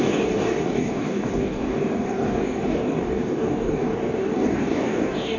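Steady running noise of the vehicle carrying the camera: engine hum and road noise while driving, heard from on board.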